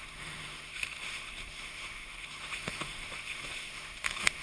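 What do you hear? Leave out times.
Choppy water rushing and splashing against a surfboard and its board-mounted camera as the board is paddled prone through the waves, with a few sharper splashes.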